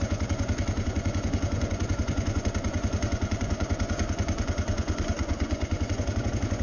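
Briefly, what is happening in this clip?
Motorcycle engine running steadily at low, even revs while the bike rolls slowly along, with a fast, regular pulsing from the exhaust.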